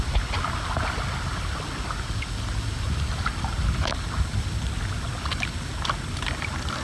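Light water sounds and small scattered ticks over a low steady rumble. About three and a half seconds in, a single short sharp puff is heard as a bottlenose dolphin surfaces close by and exhales through its blowhole.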